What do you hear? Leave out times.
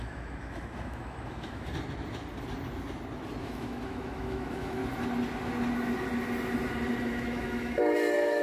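Amtrak Northeast Regional passenger train approaching and passing: a low rumble of wheels on rail that grows steadily louder.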